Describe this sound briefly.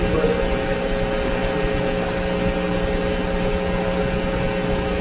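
Steady electrical mains hum over a low hiss, with no other event.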